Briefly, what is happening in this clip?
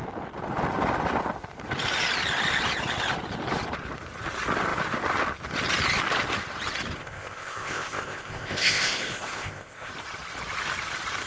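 Skis scraping and hissing over hard-packed groomed snow during a run down a slope.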